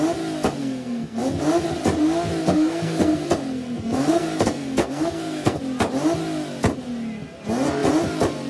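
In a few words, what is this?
car exhaust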